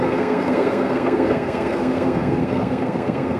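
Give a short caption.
Sikorsky S-92 search-and-rescue helicopter hovering, its rotor chop and twin turboshaft engines running steadily.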